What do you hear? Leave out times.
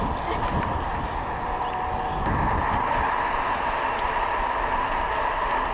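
Wind rushing over a GoPro Hero 3's microphone, mixed with tyre and road noise from a bicycle riding along a paved road.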